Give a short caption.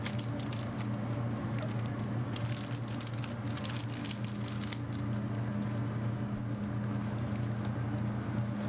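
Paper burger wrappers crinkling in several bursts as burgers are wrapped and packed into a cardboard takeout box, over a steady low machine hum.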